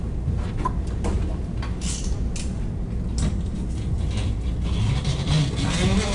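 Hardware and packaging being handled by hand while assembling an aluminium extrusion machine frame: scattered small clinks and knocks with short bursts of rustling.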